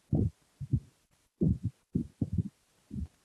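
A voice coming through a weak internet call connection, broken into short muffled fragments that cut in and out, too garbled to make out any words.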